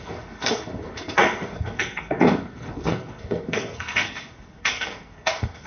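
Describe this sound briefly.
Rapid, irregular tapping, scuffling and knocks on a wooden floor.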